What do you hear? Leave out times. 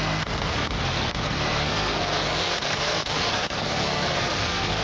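Loud, steady rushing noise like heavy rain, with faint irregular knocks through it.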